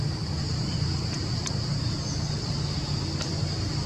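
Steady outdoor ambience: a low, even rumble with a steady high-pitched insect drone over it and a few faint ticks.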